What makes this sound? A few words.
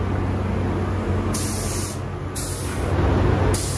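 spray gun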